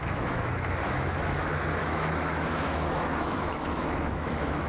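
Steady road and traffic noise with wind rush over a GoPro on a BMX being ridden along a street, the bike's tyres rolling on the pavement. A light knock comes a little under four seconds in.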